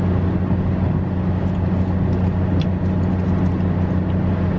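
Steady low drone of a car on the move, engine and road noise heard from inside the cabin.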